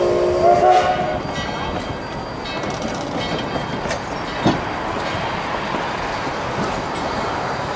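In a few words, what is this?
steam train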